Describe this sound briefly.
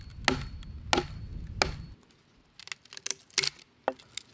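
Axe chopping into wood.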